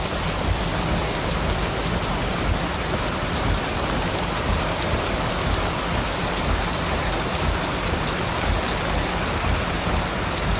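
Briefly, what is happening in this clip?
Torrential downpour on pavement and grass: a loud, steady, dense rain noise with a constant low rumble underneath.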